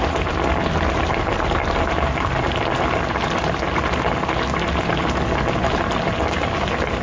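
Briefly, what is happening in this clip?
Spicy soft-tofu stew bubbling in an earthenware ttukbaegi pot, a dense crackle of bursting bubbles.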